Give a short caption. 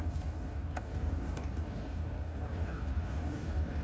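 Ford F-150's 5.0L V8 idling steadily in Park, a low rumble heard from inside the cab.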